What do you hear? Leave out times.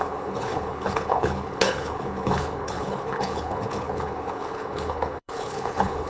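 A spatula stirring and turning pumpkin chunks in a nonstick frying pan, with irregular scrapes and knocks against the pan over a steady sizzle of garlic frying in oil.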